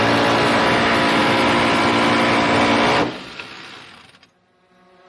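M134 Minigun, a six-barrel 7.62×51 mm Gatling gun, firing one continuous burst of about three and a half seconds. The shots come too fast to separate and blend into one loud buzz. The burst stops abruptly and the sound tails off over about a second.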